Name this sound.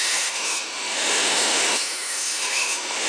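circular saw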